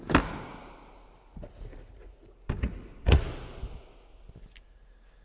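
A few sharp knocks and thuds as a motorhome's cassette toilet tank is handled at its exterior service hatch, the loudest about three seconds in.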